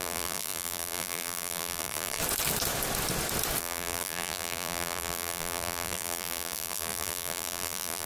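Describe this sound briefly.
Charcoal and wood fire crackling in a clay brazier, with scattered sharp pops.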